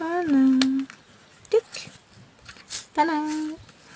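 A woman's voice making two drawn-out wordless sounds, like a hum or a held hesitation 'euh': the first slides slightly down in pitch, the second holds level. A few faint clicks sound between them.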